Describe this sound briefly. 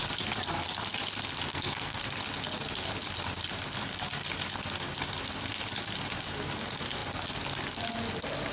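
Vegetarian chả patties frying in hot oil in a pan.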